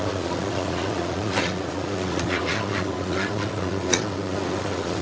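Slotted spoon stirring soup in a cooking pot: a handful of short scrapes and clicks of the spoon against the pot between about a second and a half and four seconds in, over a steady low hum.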